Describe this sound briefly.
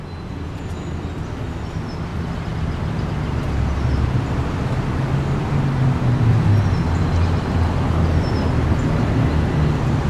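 Outdoor road-traffic ambience.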